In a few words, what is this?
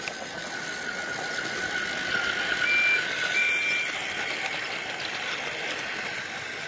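engine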